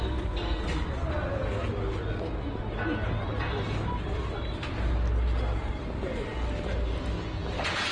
Central Area, Cluj-Napoca, Rumänien - Cluj, street market
At a small street market for local handcrafted products. The sound of traders voices, working sounds at stands and steps on the old cobble stone street. At the end the sound of children voices as a kindergarden group passes by and the wheels of a small wooden cart.
international city scapes - topographic field recordings and social ambiences
Cluj-Napoca, Romania, 15 November